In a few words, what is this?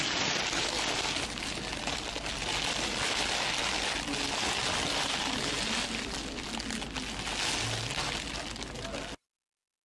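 plastic bag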